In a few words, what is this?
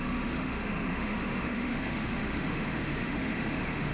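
tractor engine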